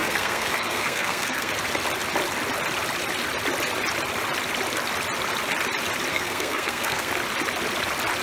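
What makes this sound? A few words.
stream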